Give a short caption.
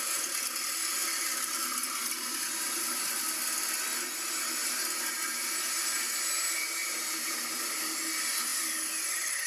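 Handheld corded electric power tool running steadily at one constant speed, its motor noise unbroken, with no cutting or impact strokes heard.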